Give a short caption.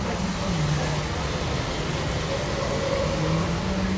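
Airport terminal ambience: a steady wash of hall noise.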